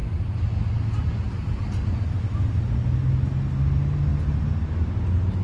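Motor vehicle rumble: a steady low engine and road drone, with a hum that slowly rises in pitch around the middle as the vehicle speeds up.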